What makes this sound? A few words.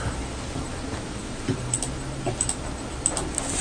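computer mouse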